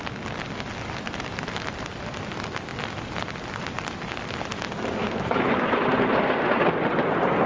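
Heavy rain falling in a thunderstorm, a dense hiss full of close drop hits; the downpour grows louder about five and a half seconds in.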